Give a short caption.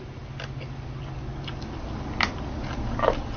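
Close-up eating sounds: chewing a grilled egg-filled frog, with many sharp, irregular crisp crunches. A low hum runs under the chewing for much of it.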